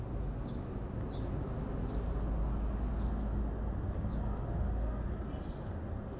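Outdoor ambience: a steady low rumble under a wash of noise, with small birds giving short high chirps about once a second.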